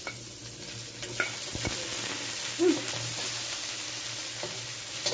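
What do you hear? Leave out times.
Garlic, onion and shrimp sizzling in hot oil in a wok, the sizzle starting as the garlic is tipped in. A metal spatula scrapes and taps against the pan at irregular moments as the food is stirred.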